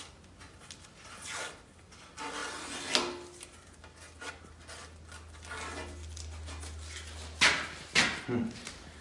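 Tape being peeled off the edge of a sheet-metal patch panel: soft, uneven tearing and rubbing, with a few louder rustles about seven and a half seconds in.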